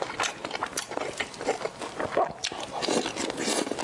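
Close-miked chewing and biting of Korean rice sausage (sundae), many quick wet clicks and smacks of mouth noise.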